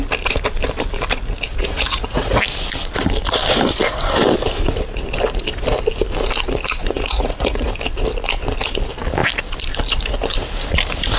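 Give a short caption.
Close-miked eating of spicy hot pot with chopsticks.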